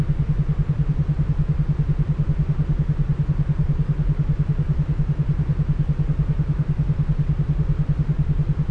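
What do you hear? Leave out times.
Binaural beat track: a steady low-pitched hum that throbs rapidly and evenly, over a low rumble, without change.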